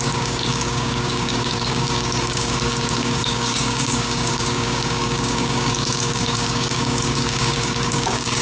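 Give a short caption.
Dakor na gota, gram-flour fritters, sizzling and crackling as they shallow-fry in oil in a nonstick frying pan. A few light knocks come from a wooden spatula turning them, over a steady low hum.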